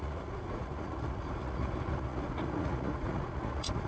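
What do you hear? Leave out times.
Car driving, with steady road and engine noise heard inside the cabin.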